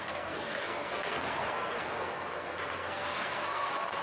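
Ice hockey game in play in an indoor rink: a steady hiss of skates on the ice mixed with arena hubbub, with one sharp click about a second in.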